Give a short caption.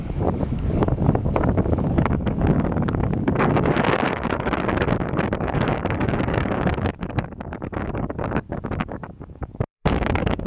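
Wind noise rushing over the microphone of a camera carried along at cycling speed, steady and loud, broken by two abrupt cuts.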